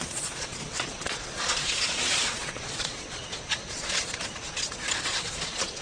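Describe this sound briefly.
Fresh Arenga palm leaflets rustling and crinkling as they are woven by hand into a mat, in uneven spurts with small clicks as the strips are pushed and pulled through each other.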